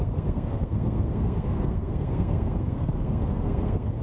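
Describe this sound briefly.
Bass boat running at speed with its 150 hp outboard motor: a loud, steady rush of wind on the microphone over the motor and water noise.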